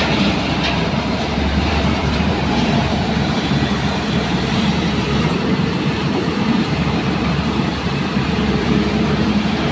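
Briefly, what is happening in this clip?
Diesel engine of a JCB crawler excavator running steadily as it swings its arm.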